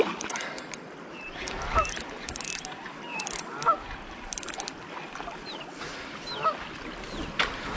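Waterfowl honking over and over, short calls about once a second, with scattered sharp clicks alongside.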